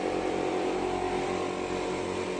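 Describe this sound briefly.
Three small 2 HP portable piston air compressors running together, their motors and pumps going steadily with a fast low pulsing from the piston strokes.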